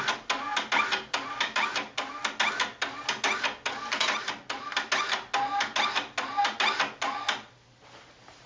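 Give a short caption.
Datamax M-4308 Mark II thermal label printer running its automatic printhead-cleaning cycle: the drive pulls a cleaning card under the printhead in a rapid train of clicking motor pulses.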